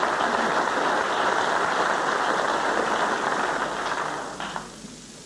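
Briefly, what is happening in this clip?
Audience applauding in a snooker arena after a pot.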